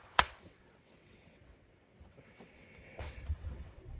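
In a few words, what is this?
hammer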